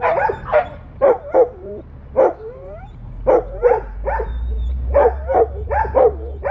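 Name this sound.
dog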